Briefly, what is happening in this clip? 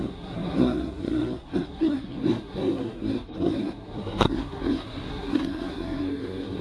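Dirt bike engine pulling at low speed, the throttle opening and closing again and again so the engine note keeps rising and falling.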